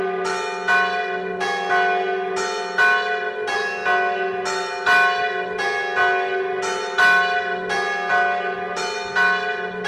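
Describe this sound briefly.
Church bells tolling a death knell, heard close up inside the belfry: the big bell swings in full peal while the two smaller bells are struck in alternation.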